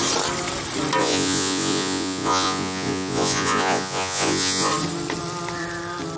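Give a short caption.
Mutton and spiced masala sizzling in hot oil in a large iron kadai, stirred with a perforated metal skimmer ladle that scrapes and knocks against the pan several times. A steady buzzing hum of several tones runs underneath.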